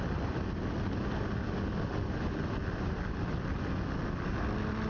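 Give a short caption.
RC plane's motor and propeller heard from on board, with a rush of air on the microphone.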